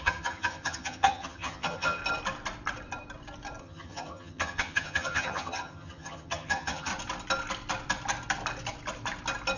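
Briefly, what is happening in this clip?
Wire balloon whisk beating a thin liquid mixture in a glass bowl: fast, rapid clicking of the metal wires against the glass.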